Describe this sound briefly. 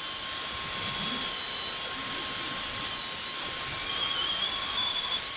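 Festool Domino DF500 joiner running with a high whine while plunging mortises for 5x30 dominoes into 18 mm plywood, its pitch jumping higher for a moment several times as each cut is made. A steady hiss from the dust extraction runs underneath.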